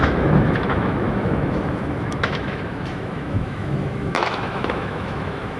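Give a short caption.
Distant blasts of Easter dynamite charges on a hillside: a low echoing rumble that slowly fades, broken by several sharp bangs.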